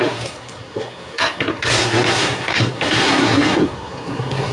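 Hard-shell suitcase being dragged across the top of a wooden wardrobe, scraping with a few sharp knocks, quieter from about four seconds in.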